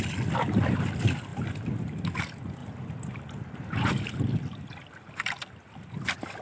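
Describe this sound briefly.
Wind buffeting the microphone and water washing against the hull of a small outrigger fishing boat, with scattered knocks and clicks as a handline is worked over the side.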